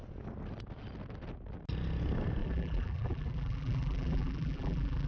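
Wind buffeting the microphone over the low rumble of a moving vehicle. It jumps louder about two seconds in and holds there.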